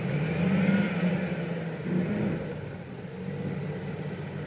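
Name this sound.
truck engine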